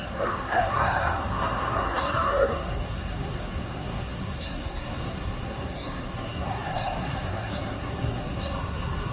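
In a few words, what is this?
rooster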